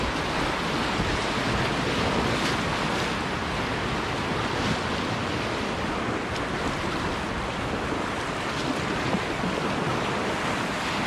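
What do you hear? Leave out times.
Whitewater rapids on a river running high, a steady rush of fast-moving water.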